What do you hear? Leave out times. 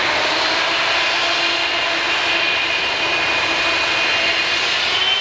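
Boeing 777-300ER's GE90-115B turbofan engines spooling up for takeoff.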